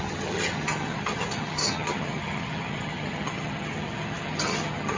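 A utensil stirring garlic in the metal inner pot of an electric rice cooker, clinking against the pot a handful of times, over a steady low hum.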